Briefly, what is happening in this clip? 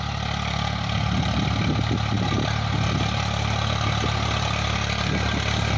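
Swaraj 744 FE tractor's three-cylinder diesel engine running steadily under load while driving a rotavator through the soil.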